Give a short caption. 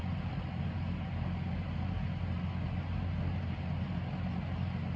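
Steady low machine hum with no other events.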